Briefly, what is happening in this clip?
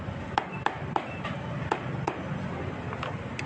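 About ten sharp, irregular chopping knocks over steady background street noise.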